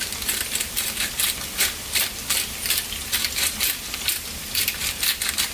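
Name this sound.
frying food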